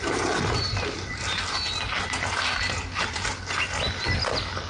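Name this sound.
awning cover zipper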